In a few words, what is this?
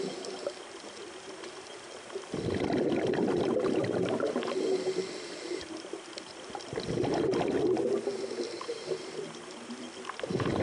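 scuba bubbles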